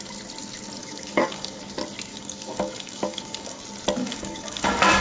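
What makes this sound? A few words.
water tap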